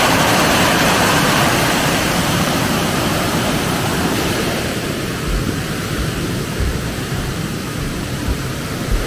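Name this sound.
weir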